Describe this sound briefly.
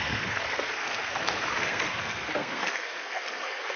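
Shallow seawater splashing and sloshing around the legs of two people wading through it. It makes a steady watery hiss with a few small splashes.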